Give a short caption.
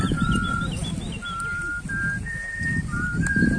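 Someone whistling a slow tune of clear held notes that step up and down in pitch, over a low rumble, with faint bird chirps.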